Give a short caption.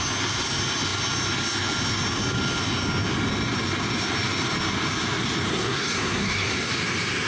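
Learjet business jet's twin rear-mounted jet engines running as it rolls along the runway: a steady jet whine with several high, held tones over a rushing roar.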